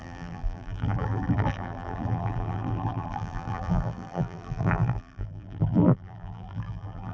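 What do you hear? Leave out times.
Scuba regulator breathing heard underwater.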